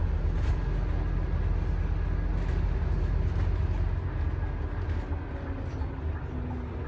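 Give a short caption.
Scania N230UD double-decker bus's five-cylinder diesel engine pulling uphill, heard from inside the bus near the front.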